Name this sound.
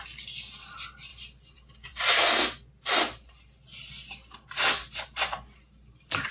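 spray can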